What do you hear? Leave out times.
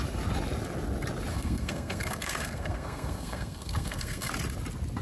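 Wind buffeting the microphone, with the rustle of a quilted pop-up ice-fishing shelter's fabric being handled and a few sharp clicks.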